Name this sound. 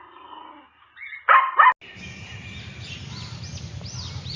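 seal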